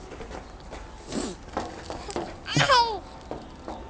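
A toddler babbling: a short vocal sound about a second in, then a high squeal that glides down in pitch near the three-second mark, with a few faint taps in between.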